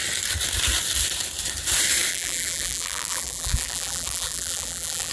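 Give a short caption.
Whole fish in a wire grill basket sizzling and crackling over very hot charcoal, a steady hiss with many small pops.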